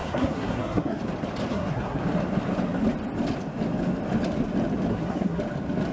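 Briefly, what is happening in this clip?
Tatra T5C5 tram sets running through a street junction, their wheels clattering over the rails with many sharp clicks, and faint steady squeal tones now and then.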